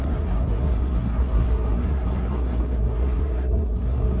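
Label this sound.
engine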